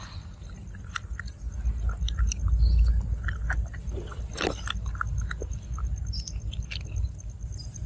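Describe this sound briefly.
A macaque biting into and chewing a green fruit close to the microphone: irregular sharp bites and chewing clicks.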